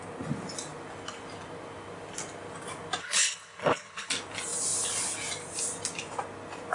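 Plastic laptop being handled: a sharp snap about three seconds in as the lid is shut, then light clicks and a brief sliding rustle as the machine is turned over on the table.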